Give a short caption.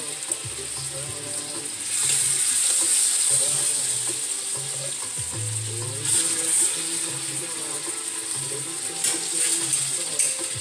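Curry-seasoned chicken thighs frying skin side down in hot oil in a stainless steel skillet.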